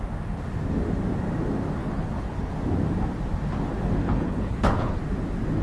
Lihuania, Utena, under the roof
inside local cultural centre, windy day and sounds under the roof